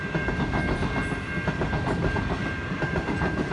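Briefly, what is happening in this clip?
Long-distance passenger train passing over a level crossing.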